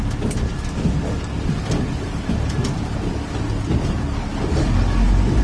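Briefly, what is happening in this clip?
Pontoon boat's outboard motor running steadily under way, with water rushing past the hull and wind on the microphone.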